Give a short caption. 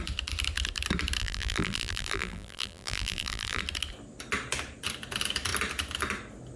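Fast, continuous typing on a custom Ikki68 R2 mechanical keyboard with Black Boba U4T tactile switches, an aluminium plate and ABS keycaps: a dense run of deep, muted keystroke clacks with short pauses.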